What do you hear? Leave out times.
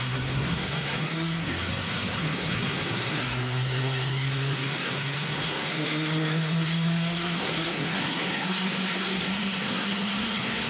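Cordless DeWalt drill driving a home-made two-speed go-kart transmission in first gear, spinning the chain drive and the rear axle with the rear wheels turning free. A steady motor whine climbs slowly in pitch over most of the run.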